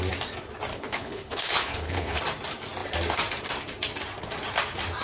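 A plastic packet crinkling and rustling as it is handled, giving irregular clicks and crackles, with one sharper snap about a second in.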